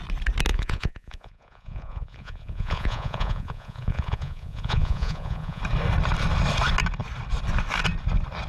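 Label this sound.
camera handling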